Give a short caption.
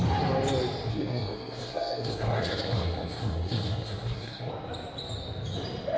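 A basketball being dribbled on a hardwood court, with repeated low bounces, in an echoing sports hall, with players' and bench voices calling out over it.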